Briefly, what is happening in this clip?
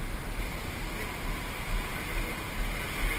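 Low wind rumble buffeting the action camera's microphone, with faint rolling noise, as a mountain bike coasts slowly along a paved street.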